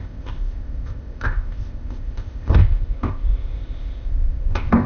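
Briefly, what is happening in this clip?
Plastic Lego bricks being handled and snapped together: scattered light clicks and brief rustles.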